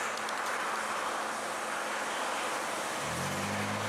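Steady rushing noise of flowing floodwater and wind. About three seconds in, a motor vehicle's engine hum comes in, rising a little and then holding steady.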